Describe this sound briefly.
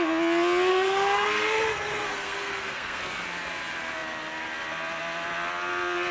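Kawasaki ZXR400 racing motorcycle's inline-four engine at racing revs, the pitch climbing hard under acceleration and dropping sharply at each gear change.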